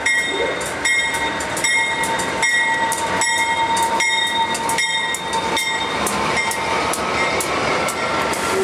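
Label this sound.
train horn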